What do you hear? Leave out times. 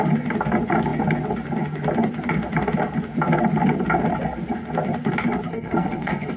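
Metal mesh hamster wheel spinning under a running hamster: a steady rumble with scattered clicks and rattles.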